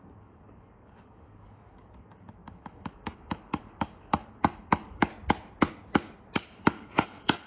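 Farrier's driving hammer striking a horseshoe nail to drive it through the shoe into the hoof wall. It starts with light taps, builds to sharp metallic blows at about three a second, and stops shortly before the end.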